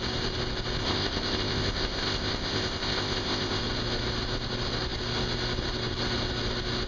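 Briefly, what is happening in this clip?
Yamaha FJR1300's inline-four engine running at a steady cruising speed, its note holding constant, under an even rush of wind and road noise.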